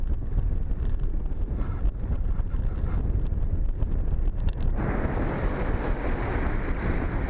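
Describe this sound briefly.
Loud rushing wind over a wing-mounted onboard camera's microphone as a Bird of Time sailplane flies, swelling louder in two long stretches.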